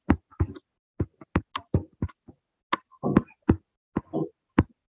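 Irregular light taps and clicks of a stylus writing on a tablet screen, about three or four a second.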